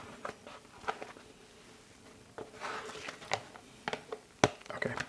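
Soft scraping and rustling of a plastic scraper working soft mascarpone cheese off a cloth, with a sharp click about four and a half seconds in.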